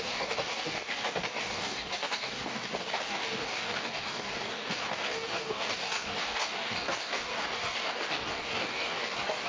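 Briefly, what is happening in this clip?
Passenger train running at speed, heard from a window seat: a steady rush of wind and rail noise, broken by a few sharp clacks of the wheels over rail joints.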